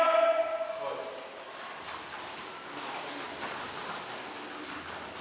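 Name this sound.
voice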